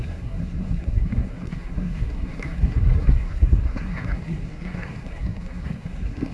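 Paddles of a two-man racing canoe stroking through lake water, with blade splashes and water washing past the hull, over a steady low wind rumble on the microphone.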